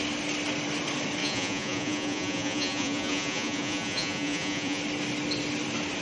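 Steady rushing noise of wood pellet plant machinery running, with fresh wood pellets pouring onto a heap. A steady hum under it stops about six seconds in, and a faint tick repeats about every second and a half.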